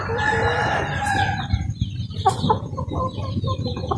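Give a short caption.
Chickens calling: a rooster crowing and hens clucking in about five separate bouts, with scattered short sharp clicks in between.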